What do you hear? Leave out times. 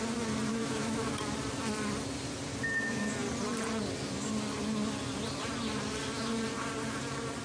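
Honey bees buzzing from an opened hive: a steady, dense hum of many bees with wavering pitches. A few light knocks come through it.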